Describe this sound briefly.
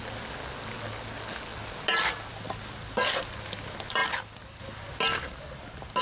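Frog and bell pepper stir-frying in a metal wok.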